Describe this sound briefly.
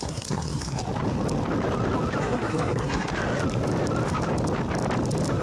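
Steady wind buffeting on the microphone of a rider moving along an asphalt road, mixed with frequent small rattles and knocks from the bumpy surface.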